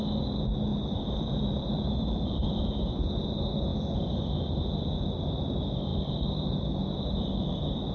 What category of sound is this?
Soundscapes > Nature